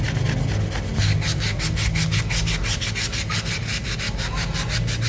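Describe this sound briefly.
Scouring pad scrubbing the metal of needle-nose pliers in soapy water.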